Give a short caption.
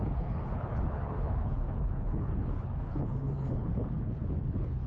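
Steady road and wind noise of a car driving.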